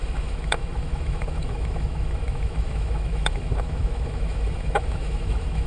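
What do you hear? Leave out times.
A motor cruiser's engines running steadily at slow speed: a low, even rumble, with scattered short ticks over it.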